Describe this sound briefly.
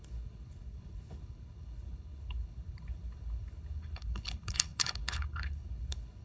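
Clear acrylic stamp block tapping and pressing down on paper as a strawberry stamp is printed over and over, with paper shifting under the hands. Irregular clicks and scuffs.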